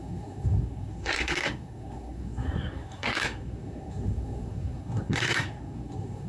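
Small hard plastic clicks of acrylic heart gems being picked off a wooden letter and set down on a tabletop: a few sharp taps spread out, roughly two seconds apart.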